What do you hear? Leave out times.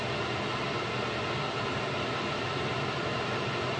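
Steady whooshing of a laminar flow hood's blower fan running, with a low hum underneath.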